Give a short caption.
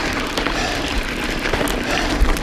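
Mountain bike rolling over a rocky dirt trail: a steady crunch of tyres on gravel mixed with wind on the microphone, with sharp knocks and rattles from the bike as it hits stones.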